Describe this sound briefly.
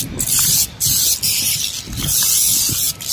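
Hand spray bottle spraying a homemade grease-cutting solution onto an air conditioner's greasy plastic casing.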